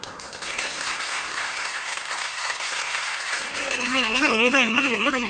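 Studio audience applauding, a dense patter of clapping. From about three and a half seconds in, a wavering tone joins over the clapping, rising and falling in pitch about twice a second.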